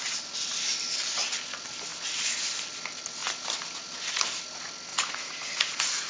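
Paper pages, tags and cards of a handmade hardcover junk journal rustling as they are handled and turned, in a run of short soft swishes with a few light taps.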